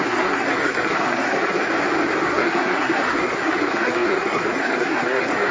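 R62A subway car running through a tunnel, heard from inside the car: a loud, steady rumble of wheels on rails.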